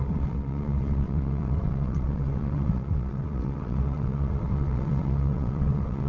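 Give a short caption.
A car driving.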